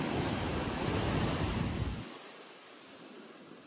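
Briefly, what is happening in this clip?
Sea waves breaking on a shore.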